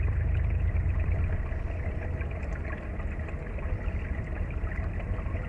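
Steady outdoor background noise with a deep low rumble, slowly easing a little in level, and no distinct event.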